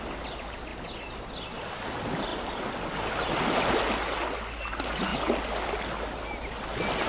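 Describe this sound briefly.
Sea waves breaking and washing up a beach.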